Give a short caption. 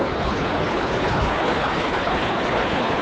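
Fast-flowing river rushing over rapids and a log jam.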